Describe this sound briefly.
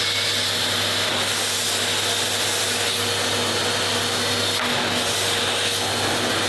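Numatic Henry Pet cylinder vacuum cleaner running steadily as its floor head is pushed over carpet.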